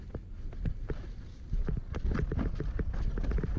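Hardtail mountain bike clattering down a rough, muddy trail: rapid irregular knocks and rattles from the frame, chain and tyres striking roots and ruts over a low rumble, growing denser and louder about one and a half seconds in.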